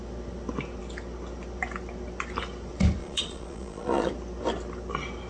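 Soft close-up chewing of breaded fried fish, with scattered small mouth clicks and one sharper knock about three seconds in.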